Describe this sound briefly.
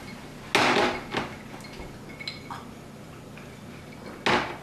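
A glass and a plate being set down on a wooden table, a few sharp knocks and clinks.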